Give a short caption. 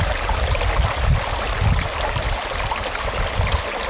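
Shallow rocky creek rushing and splashing over a small riffle of stones, a steady even rush, with uneven low rumbles underneath.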